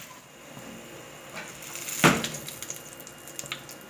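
Hot oil sizzling steadily in a frying pan around a breaded piece of beef tripe, with one loud sharp crack about two seconds in and a few light clicks near the end as the piece is lifted out.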